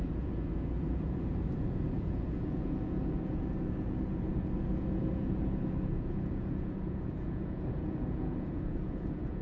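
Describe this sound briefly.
Mercedes-Benz O550 Integro coach's diesel engine idling steadily at a standstill, a low rumble.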